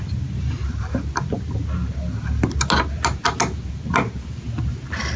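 Hex key turning a partially threaded screw tight in a metal projector-mount plate: a run of small sharp metallic clicks and ticks, most of them bunched together about two and a half to three and a half seconds in.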